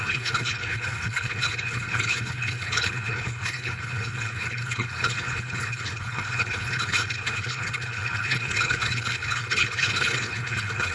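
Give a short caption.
The race buggy's built LS1 V8 runs hard and steady at racing speed, heard from inside the cabin. A constant clatter of the car over rough dirt road mixes with the drone.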